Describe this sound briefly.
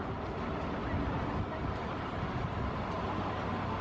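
Street traffic noise with a city bus running close by: a dense, even rush of sound with a steady low hum underneath.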